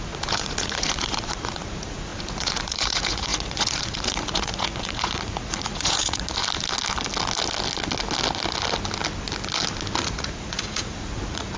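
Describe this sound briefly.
Packaging handled and unwrapped by hand: a small cardboard box and a clear plastic bag crinkling and tearing open, in scattered bursts with quiet gaps and a few clicks.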